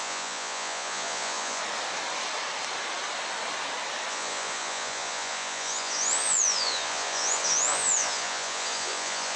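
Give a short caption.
Blue finch singing.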